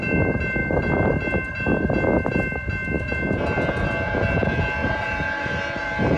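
Railway level-crossing warning bells ringing steadily, over a heavy low rumble from the approaching commuter train.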